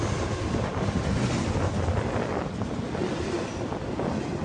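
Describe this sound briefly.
Union Pacific GE AC45CCTE diesel locomotive's air horn sounding a steady chord.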